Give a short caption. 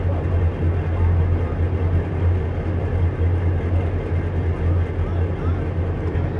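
Amphibious assault vehicle's diesel engine running with a steady low drone.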